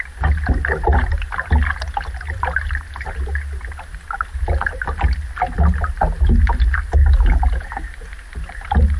Antakalnis, Lithuania, hydrophone at the bridge
underwater microphone at the bridge